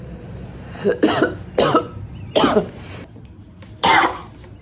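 A woman coughing: four harsh coughs spread over about three seconds.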